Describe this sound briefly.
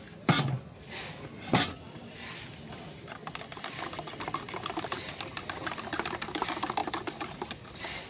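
Wire whisk beating juice inside a stainless steel mug.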